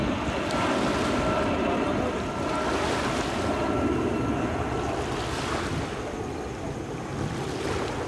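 Wind rumbling on the microphone over shallow water lapping, with swells of water noise every two to three seconds.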